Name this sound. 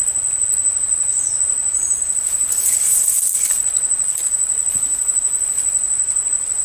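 insect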